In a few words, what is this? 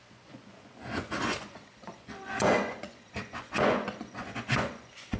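cat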